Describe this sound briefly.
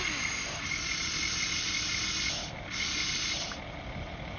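Small electric motors of a Huina 1593 RC excavator whining as the boom, arm, bucket and swing move. The whine comes in several spells that rise in pitch, hold steady and drop away.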